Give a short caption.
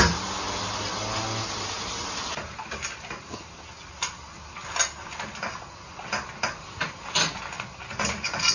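Feeding-time sounds with a French bulldog.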